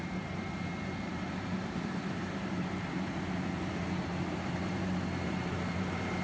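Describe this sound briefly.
Vögele Super 1800-2 crawler asphalt paver's diesel engine running steadily at rest, a deep hum with a thin high whine over it.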